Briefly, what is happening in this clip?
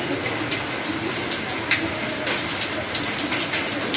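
Heavy rain and hail falling on a paved courtyard and metal gates: a dense steady hiss full of sharp ticks of hailstones striking.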